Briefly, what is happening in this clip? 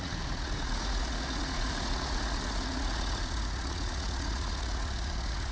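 Van's RV-9A's piston engine starting.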